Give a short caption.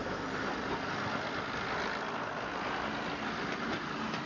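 Class 108 diesel mechanical multiple unit passing close by, its diesel engines running and its wheels running on the rails.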